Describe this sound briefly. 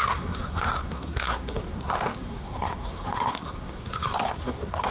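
Dry chunks of Turkistan white edible clay crunched between the teeth: loud, irregular crunchy bites and chewing.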